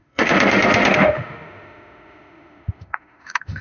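AK-47-pattern rifle firing one fully automatic burst of about ten shots in under a second, followed by a fading echo. A few faint clicks near the end.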